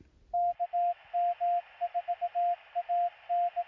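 Morse code sent as a keyed sidetone over band-limited radio static, starting about half a second in. The dashes and dots appear to spell the amateur radio callsign KM4ACK.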